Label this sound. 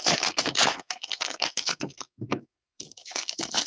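foil wrapper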